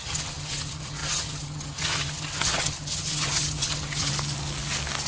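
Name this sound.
rattlesnake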